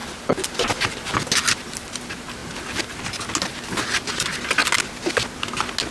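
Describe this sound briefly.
Scattered light clicks and taps as foil-wrapped lithium polymer pouch cells with bolted aluminium tab plates are handled on a bench.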